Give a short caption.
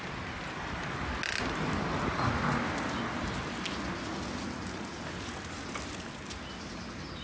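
A Shiba Inu's claws clicking and scuffing lightly on stone slabs as it steps about.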